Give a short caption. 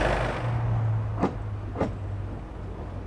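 Narrow-gauge steam train pulling out of a station.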